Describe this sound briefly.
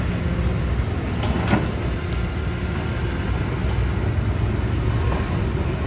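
Diesel engines of excavators and dump trucks running in a steady low rumble, with a few short knocks.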